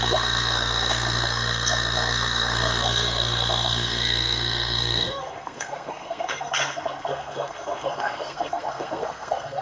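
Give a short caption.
Pressurised gas bubbling out of a hose submerged in a bucket of water as a refrigerator's sealed system is purged after a 141B flush, over a steady machine hum.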